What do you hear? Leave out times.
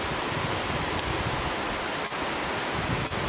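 A tall, narrow waterfall plunging down a rock cliff, heard from close to its base: a steady, even rush of falling and splashing water.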